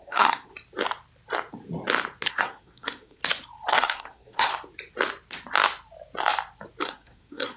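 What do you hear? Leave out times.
Close-up crunching and chewing of hard white chalk-like sticks.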